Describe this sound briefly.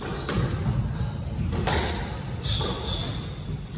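Squash rally.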